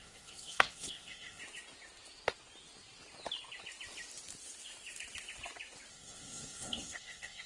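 Large fresh banana leaves being pressed and spread over a lean-to, rustling, with a few sharp crackles, the loudest about half a second in. Short series of rapid, high chirps sound now and then in the background.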